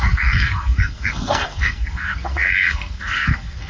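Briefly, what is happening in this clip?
Farmyard poultry calling.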